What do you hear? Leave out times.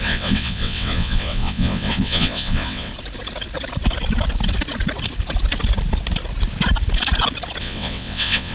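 Kitchen knife knocking irregularly on a cutting board as onions are chopped and handled.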